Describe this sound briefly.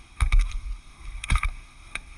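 Snowboard riding down a groomed run, picked up by a helmet-mounted GoPro.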